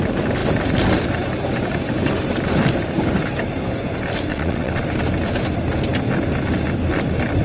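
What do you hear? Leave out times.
Car driving on an unpaved gravel track, heard from inside the cabin: a steady rumble of tyres and engine, with scattered short clicks.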